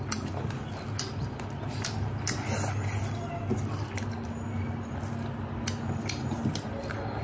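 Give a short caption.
Close-up eating sounds: chewing and mouth smacks, and fingers mixing rice and curry on a metal plate, heard as scattered sharp clicks over a steady low hum.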